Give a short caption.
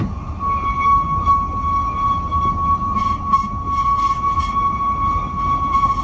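Steam-hauled narrow-gauge train running on curved track.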